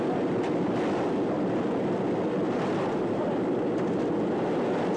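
Steady drone of a propeller aircraft's engine mixed with rushing wind through the open jump door, at an even level.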